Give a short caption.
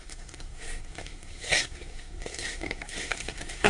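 Paper wrapper of a chocolate block being torn open and crinkled by hand.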